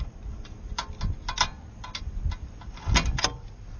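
Hand hose cutter snipping through rubber fuel line: a run of short, sharp clicks and snips in small clusters.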